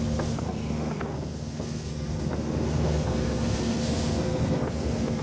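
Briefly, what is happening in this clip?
Engine of a motorized outrigger ferry boat droning steadily underway, with wind buffeting the microphone and water splashing against the hull and outrigger.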